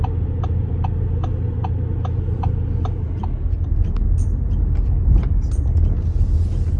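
Car cabin road rumble while driving, with a turn-signal indicator ticking evenly, about three clicks a second, stopping about three seconds in.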